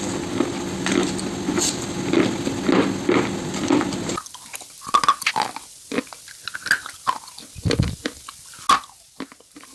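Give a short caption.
Close-up biting and chewing of dry Ural black edible clay.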